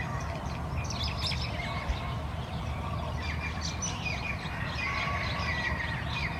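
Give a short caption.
Morning bird chorus: many birds chirping and calling over one another, with short trills and whistles throughout. A steady low rumble sits underneath.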